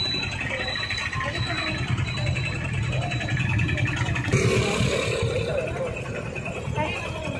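Two-wheeler engines idling, with street traffic rumbling and people talking over them; the sound changes abruptly about halfway through.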